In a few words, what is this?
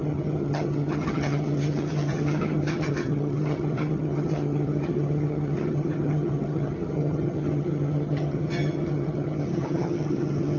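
forge and press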